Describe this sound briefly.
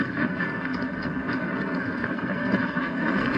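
Onboard rolling noise of a downhill gravity kart: wheels rumbling on asphalt with wind. A steady rush that grows gradually louder as the kart gathers speed.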